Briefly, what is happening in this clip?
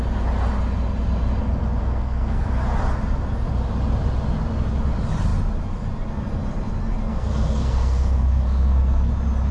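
Refuse truck's diesel engine heard from inside the cab while driving: a steady low drone with road noise, the engine note shifting in steps as the truck changes pace.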